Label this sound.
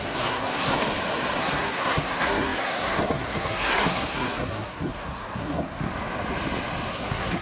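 ocean waves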